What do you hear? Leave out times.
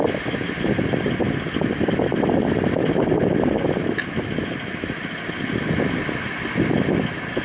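M270 Multiple Launch Rocket System's tracked launcher with its diesel engine running, a steady hum with low rumbles.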